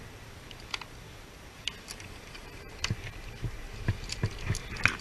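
Rope access hardware being handled: light metallic clicks and clinks of carabiners and the rope device at the harness, with a run of dull knocks, most of them in the second half.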